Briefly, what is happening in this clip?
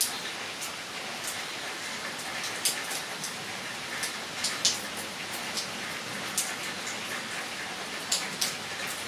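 Steady rain, an even hiss with many separate drops ticking close by, a few of them louder than the rest.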